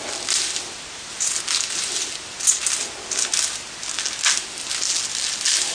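Soft, crinkly brushing and rubbing close to the microphone in about nine short, irregular strokes, the sharpest about four and a half seconds in.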